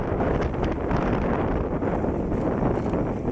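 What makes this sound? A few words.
wind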